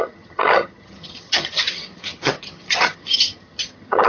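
Steel shackle clinking and tapping against the winch hook and the steel bumper mount as it is fitted: a string of short, irregular metallic clinks.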